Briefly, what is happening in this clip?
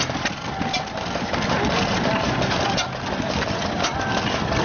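1923 Ruston Hornsby IP 7 HP horizontal stationary engine running steadily, its flywheels turning.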